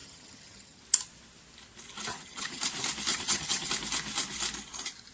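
Sewing machine stitching a fabric strap in a burst of about three seconds: a fast, even clatter of the needle mechanism. A single sharp click sounds about half a second in, before the stitching starts.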